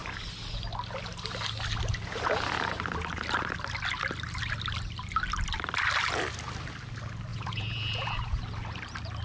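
Shallow stream water trickling and splashing around a wading angler, with a louder splash about five and a half seconds in as a hand goes into the water to take a small trout.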